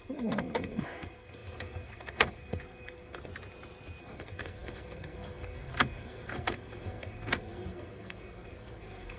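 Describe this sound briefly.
Screwdriver work on the centre-console trim and the MMI unit's mounting screw: a string of sharp, irregular clicks and taps of metal on plastic, over a steady low hum.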